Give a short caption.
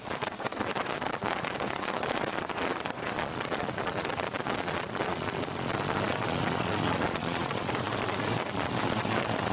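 Wind rushing over the microphone of a motorcycle at highway speed, with the engine's low, steady running note underneath.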